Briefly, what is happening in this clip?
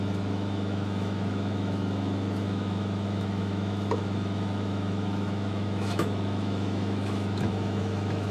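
Metal lathe running with a steady electric hum.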